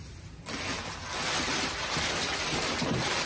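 Crumpled brown kraft paper packing being rustled and pushed aside by hand, starting about half a second in.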